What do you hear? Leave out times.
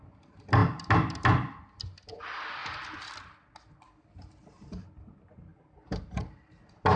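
Hard clear plastic chair parts knocking and clacking together as legs and rails are handled and fitted during assembly, in irregular clusters of sharp knocks, some with a bright ringing edge.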